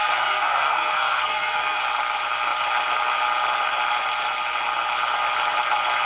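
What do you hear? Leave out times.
Steady static hiss from an AM radio's speaker during a 455 kc IF alignment, with faint steady tones in it. The RF gain is turned down so the AVC stays out, which leaves a lot of noise around the signal generator's modulated test signal.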